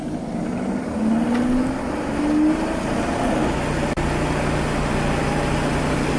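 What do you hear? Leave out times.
Laserdisc player mechanism whirring as the disc spins up.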